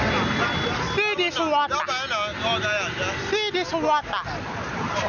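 Voices talking over the running and road noise of a moving keke auto-rickshaw in a busy market street.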